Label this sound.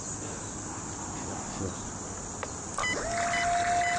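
bait boat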